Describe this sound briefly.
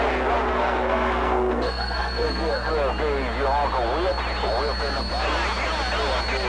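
CB radio receiver audio: faint, unintelligible voices buried in loud static.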